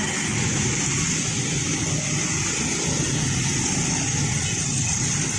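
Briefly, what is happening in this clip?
Many motorcycle engines idling together in a waiting crowd of traffic, a steady low rumble with no single event standing out.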